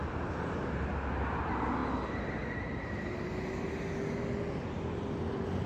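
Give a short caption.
Multi-lane road traffic.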